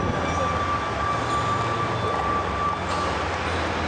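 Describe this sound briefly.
Steady mechanical rumble and hiss of warehouse machinery.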